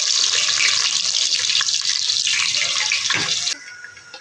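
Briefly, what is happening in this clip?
Sliced onions frying in hot oil in a metal pot, sizzling, with a spoon knocking and scraping against the pot now and then.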